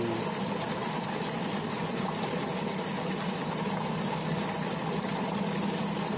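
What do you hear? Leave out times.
Irrigation pump running steadily: a thick jet of water gushing from the outlet pipe into a concrete tank, over a steady low hum from the pump.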